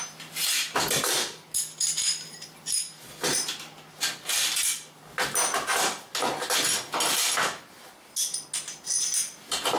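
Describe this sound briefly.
Small metal parts and hand tools clinking, rattling and knocking on a workbench as pieces are handled and fitted, in irregular clusters with short pauses between.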